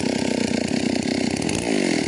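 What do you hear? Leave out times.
Stihl MS 381 two-stroke chainsaw ripping lengthwise through a meranti log.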